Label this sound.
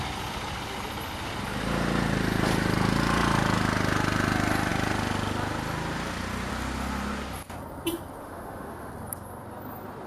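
vehicle engine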